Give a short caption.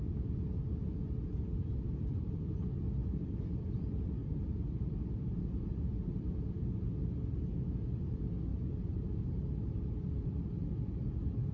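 Airbus A321 airliner cabin noise in flight: a steady low rumble of engines and airflow with a constant engine hum.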